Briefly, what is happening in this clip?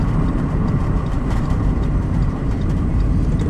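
Car driving along a rough country road, heard from inside the cabin as a steady low rumble of engine and tyres.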